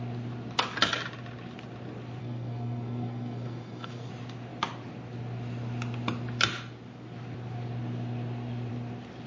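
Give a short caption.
Kitchen knife and spoon clicking and knocking against avocados and a plastic cutting board as the avocados are halved, pitted and scooped: a handful of sharp, separate clicks over a steady low hum.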